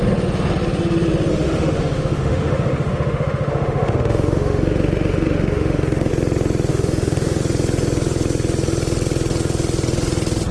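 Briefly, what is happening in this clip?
Realtree RT200 mini bike's small single-cylinder engine, fitted with a custom exhaust, running steadily under throttle while riding.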